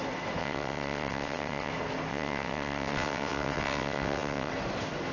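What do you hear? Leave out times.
Tram running along its track, heard from inside the car: a steady hum of motors and rolling wheels, with a few sharp clicks as the wheels pass over rail joints and points.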